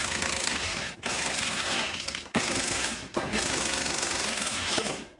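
Milwaukee cordless impact wrench hammering in four runs of a second or more, with short pauses between them, as it backs off the threaded rods of a pair of spring compressors to let the stock coil spring on the strut extend.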